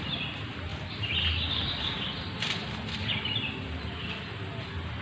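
Birds chirping in short, scattered calls over a steady low hum, with a single sharp click about two and a half seconds in.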